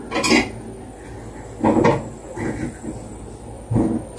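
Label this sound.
knocks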